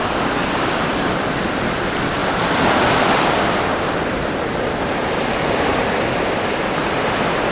Av. Alacant, Cullera, Valencia, España - Anochecer en la Playa de Cullera
Anochecer en la playa de Cullera. Dando un paseito y nos paramos para grabar un ratito al lado de la orilla mientras el sol se ponía a nuestras espaldas.
Disfrutando cerca del sonido de mi mar :)